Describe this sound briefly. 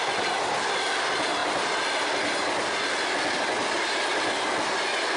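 Passenger train coaches passing close by at speed, their wheels running on the rails.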